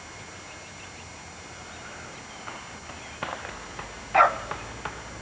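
A single short, loud animal call about three-quarters of the way in, with a few faint knocks before it, over steady tape hiss.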